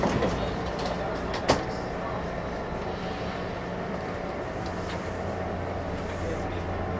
Pedro II - Brás, São Paulo - SP, 03216-050, Brasil - interior vagão de metrô de são paulo
captação estéreo com microfones internos